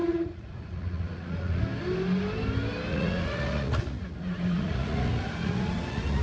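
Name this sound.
car engine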